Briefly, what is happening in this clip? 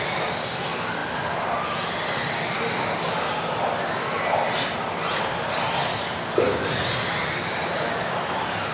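Several off-road RC buggies racing together, their electric motors whining up and down in pitch as they speed up and slow down through the corners.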